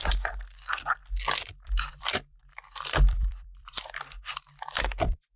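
Clear plastic sticker-book sleeves and sticker sheets crinkling and rustling as they are handled, in a run of short, irregular crackly bursts. The crinkling stops shortly before the end, and one sharp click follows.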